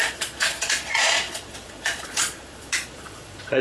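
Razor-blade box cutter slicing into packaging: a few short scraping cuts, the longest about a second in, with small clicks between them.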